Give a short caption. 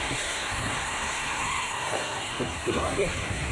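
Embraer Legacy 500 business jet taxiing past at close range, its twin turbofan engines running with a steady high-pitched whine.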